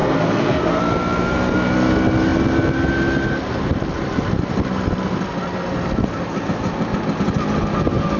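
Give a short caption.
Motor scooter engines running as a group rides along, the pitch repeatedly rising as they rev up through the gears, over steady wind noise.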